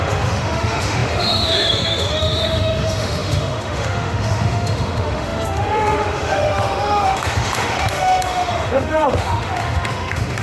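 A basketball bouncing on a hardwood gym floor among players' and spectators' voices, echoing in a large gym. Near the end it is dribbled in a steady run of bounces, about three a second.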